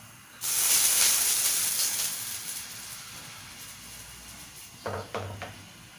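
Pancake batter hitting hot oil in a wok, sizzling loudly at once and slowly dying down over several seconds. A few short knocks come about five seconds in.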